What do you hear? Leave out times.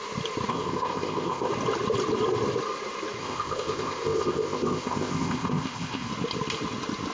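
Aquarium water bubbling and churning, rising and falling in waves.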